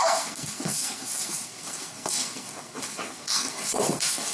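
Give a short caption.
Four-week-old Doberman Pinscher puppies whimpering in high squeals that fall in pitch.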